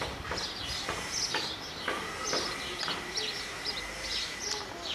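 Small birds chirping in quick, repeated high notes over steady outdoor background noise.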